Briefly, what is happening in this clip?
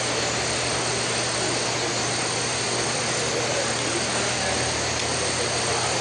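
A steady low mechanical hum with several constant high-pitched whining tones above it.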